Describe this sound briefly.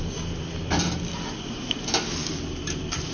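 Dover hydraulic elevator car descending, with a steady low hum through the ride and a few faint clicks.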